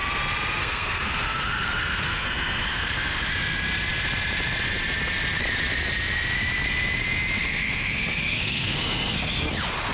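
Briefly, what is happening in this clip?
3D-printed RC car's electric motor and drivetrain whining at speed on a 4-cell LiPo.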